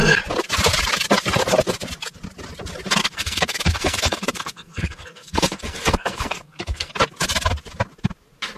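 Broom sweeping the floor: bristles scratching and scraping in irregular strokes, with scattered knocks and clunks as the broom hits the floor and fittings.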